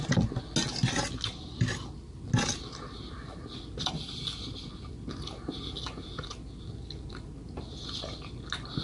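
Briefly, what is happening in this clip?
Close-up chewing of a mouthful of rice, with a metal fork clinking and scraping against a stainless steel bowl: sharp clinks scattered through.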